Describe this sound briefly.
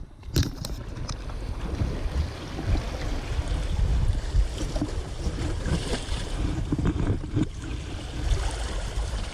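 Wind buffeting the microphone over sea waves washing against rocks.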